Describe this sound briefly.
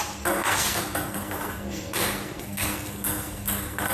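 Table tennis balls clicking off rubber paddles and bouncing on the table in an irregular run of sharp pings during backspin serve practice, with stray balls tapping on the floor.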